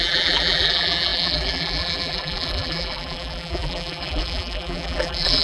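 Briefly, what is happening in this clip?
Radio-controlled dump truck with an engine sound module: its simulated diesel truck engine runs as the truck drives up the track.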